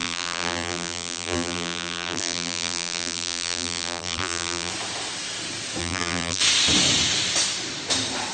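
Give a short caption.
Paper-gluing machine in a paper mill at work.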